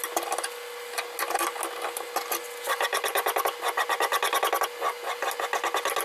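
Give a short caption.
Knife edge being scraped in repeated hand strokes against a sharpening abrasive, a rasping rub.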